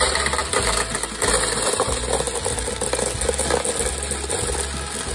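Many small plastic Perler beads pouring from a plastic tub into a clear plastic container, a dense, continuous rattling stream of tiny clicks.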